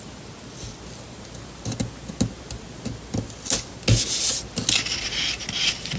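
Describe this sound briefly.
Fingers pressing and rubbing a paper flower sticker down onto a planner page.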